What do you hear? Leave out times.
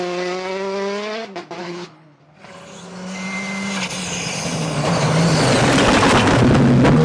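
Rally cars at full throttle on a gravel stage, engine pitch climbing and dropping through the gear changes as each car passes.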